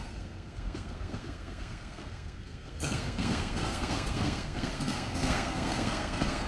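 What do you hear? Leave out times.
CSX freight train of autorack cars rolling past at close range.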